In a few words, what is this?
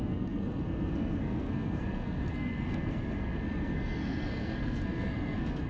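jet engine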